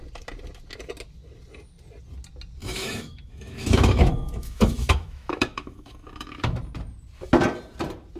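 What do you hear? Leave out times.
Hand tools clanking, knocking and scraping on the metal underside of a car as parts are worked loose.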